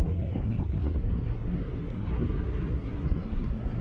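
Strong wind buffeting the microphone: a loud, low, gusting rumble.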